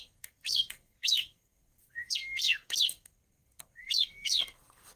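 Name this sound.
bird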